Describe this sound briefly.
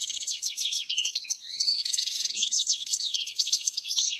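European goldfinch singing.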